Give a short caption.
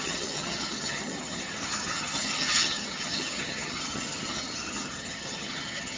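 GWR Manor-class 4-6-0 steam locomotive 7820 hauling a train of coaches, with a steady hiss of steam and the sound of the running train.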